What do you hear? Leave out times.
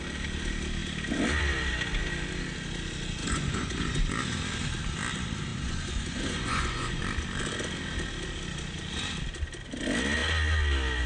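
Dirt bike engine heard from on board, revving up and falling back again and again as it is ridden over a rough trail, with the odd knock.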